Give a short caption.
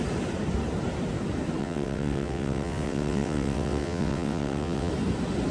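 Sea surf breaking over dark volcanic basalt rocks, a continuous low rumble of waves and churning foam.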